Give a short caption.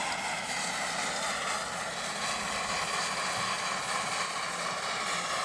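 Miniature steam train hauling loaded ridecars along a 7¼-inch gauge track, its wheels rolling on the rail. A steady drone runs under it.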